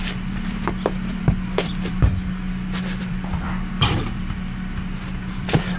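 A football being kicked and struck on a lawn: a scatter of short sharp knocks, the loudest about two seconds in, over a steady low hum.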